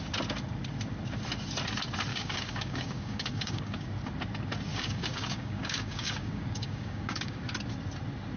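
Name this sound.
car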